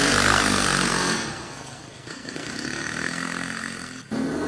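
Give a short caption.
Freshly rebuilt Polaris RZR 170's small single-cylinder four-stroke engine running as the buggy is driven, revs rising and falling with the throttle.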